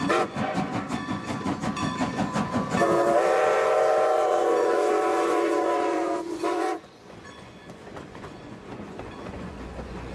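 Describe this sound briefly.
Baldwin 2-10-0 Decapod steam locomotive working away from a start, its exhaust beats growing louder and quicker.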